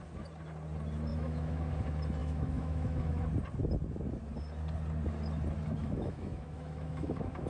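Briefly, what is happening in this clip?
Heavy diesel earthmoving machinery running steadily, with a repeated squeal that rises and falls in pitch.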